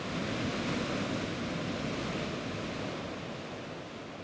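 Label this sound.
ocean surf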